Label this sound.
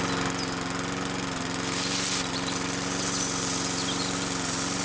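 small motor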